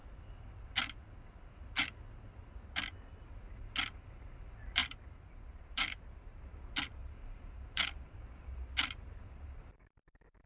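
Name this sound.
ticking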